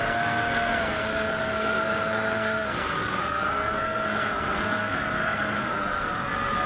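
Bixler 3 RC plane's electric motor and pusher propeller whining steadily at cruise, with air rushing over the airframe, heard from a camera mounted on the plane. The pitch eases down slightly a couple of times.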